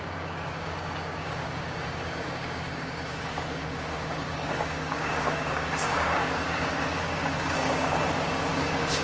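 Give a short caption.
Canadian Pacific diesel locomotives leading a freight train approach and pass close by, the engines running steadily and getting louder as they near.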